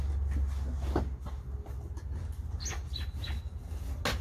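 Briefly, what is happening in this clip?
Sharp knocks and clicks from handling pigeons in their shipping box, four of them spread out.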